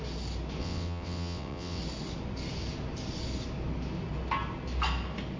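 Aerosol can of Easy-Off oven cleaner sprayed in about six short hissing bursts over the first few seconds, coating old painted lettering. Two brief, louder sounds follow near the end.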